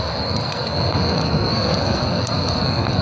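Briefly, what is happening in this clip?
Crickets trilling steadily with a high, even note, and a wood campfire giving a few faint, sharp crackles.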